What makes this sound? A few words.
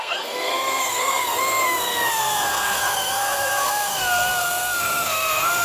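track saw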